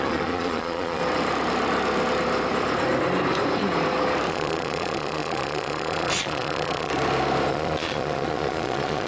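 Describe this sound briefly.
John Deere 6430 tractor's diesel engine idling steadily, with a low tone in its note that drops out and returns a few times. A handful of short metallic clicks and knocks come through over it.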